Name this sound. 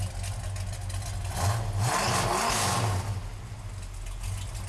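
car engine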